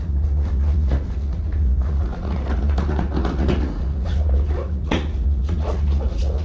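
Scattered small clicks and rustling over a steady low hum, with two sharper clicks, one about five seconds in and one near the end.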